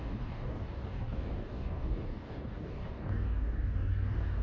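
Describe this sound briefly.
Honda Africa Twin motorcycle riding: heavy wind rush with the engine running underneath, in several short clips with brief dropouts between them. In one clip the engine's pitch rises as the bike accelerates.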